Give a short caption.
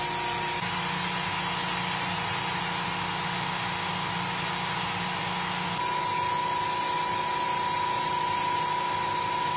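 Electric motorcycle rear hub motor spinning the lifted rear wheel with no load.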